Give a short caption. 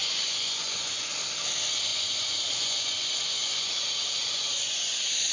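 Handheld angle grinder running with its abrasive disc pressed against the hardened steel face of a C-purlin machine cutting blade.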